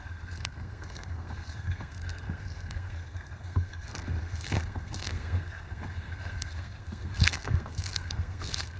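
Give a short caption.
Choppy waves slapping and splashing against a kayak's bow over a steady low rumble of water and wind, with irregular sharp splashes throughout.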